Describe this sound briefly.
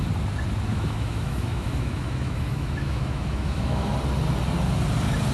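Dense city road traffic: cars, taxis and motor scooters running and passing.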